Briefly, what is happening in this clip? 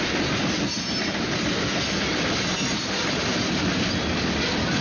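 Freight train's tank cars and covered hopper cars rolling past close by: a steady, loud rumble and clatter of steel wheels on rail.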